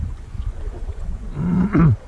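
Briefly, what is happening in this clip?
Wind rumbling on the microphone over the running river.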